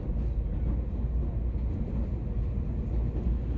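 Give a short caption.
Interior running sound of an E231-series commuter train heard at floor level by the gangway: a steady low rumble of wheels on rail, with a few sharp knocks.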